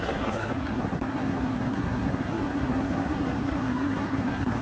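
A car driving at a steady speed: even engine and road noise with a steady low drone.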